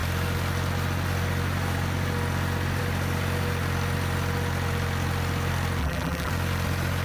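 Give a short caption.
Al-Ghazi tractor's diesel engine running steadily while pulling a disc harrow through a field, heard from the driver's seat close to the exhaust stack.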